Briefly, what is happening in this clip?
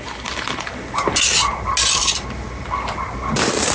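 Metal tongs clicking and tapping against a cast-iron pan as food is laid in.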